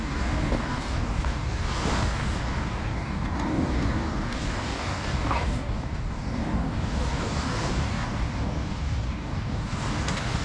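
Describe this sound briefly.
Wind buffeting the microphone: a steady low rumble.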